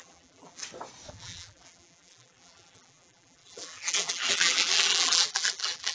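A large hardback book being handled: light taps and brushing of its cover and pages, then a longer, louder rustling scrape past the middle as the book is turned over.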